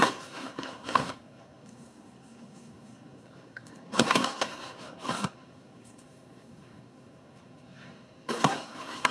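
A spoon scraping and clinking in a container of sugar in three short bursts a few seconds apart, as sugar is scooped to top unbaked magdalenas.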